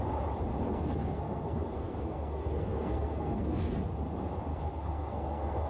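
Steady running rumble of a State Railway of Thailand rapid-train passenger coach at about 75 km/h, heard inside the coach through an open window. A few brief sharp clicks come through it, about half a second in, near the middle and near the end.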